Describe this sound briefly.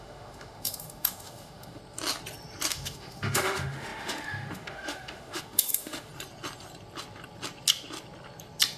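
Close-up eating sounds: chewing and biting of food such as bean-sprout vegetable salad and fried tempeh.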